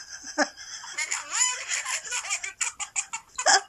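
Women giggling and laughing in short bursts, one of them heard over a phone video call, with a louder laugh near the end.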